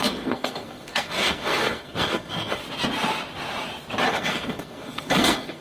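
Rubbing and scraping from a flat board being lifted and held against the yurt's wall, broken by sharp knocks, one just after a second in and a louder cluster near the end.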